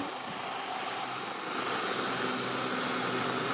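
Giant-scale RC Bell AH-1 Cobra model's turbine engine running with a steady high-pitched whine, its rotors turning while it sits on the ground just after touchdown.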